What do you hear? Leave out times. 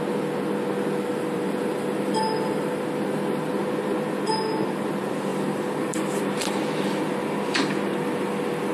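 Steady low machine hum with a faint constant tone.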